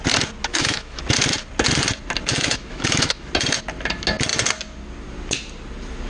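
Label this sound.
ratchet wrench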